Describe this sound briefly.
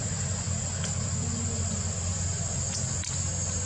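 Forest insects, crickets or cicadas, holding one steady high-pitched note, over a low steady hum. A few sharp clicks break in.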